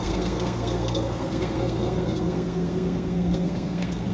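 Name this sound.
truck engine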